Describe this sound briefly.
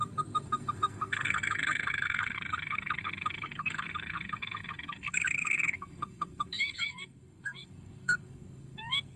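Animal calls, mostly birds.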